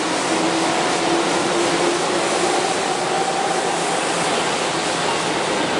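Keihan electric commuter train running past the platform: a steady rushing noise of the passing cars with a faint hum underneath.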